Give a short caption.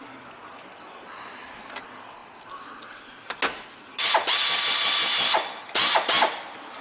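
Pneumatic air ratchet backing out transmission pan bolts: a couple of clicks.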